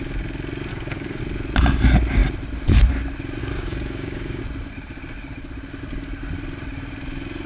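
Enduro motorcycle engine running steadily at low speed over a rough forest track, with rattling from the bike over bumps and one sharp clunk about two and a half seconds in.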